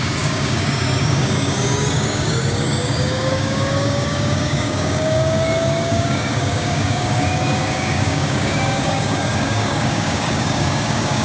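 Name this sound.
helicopter engine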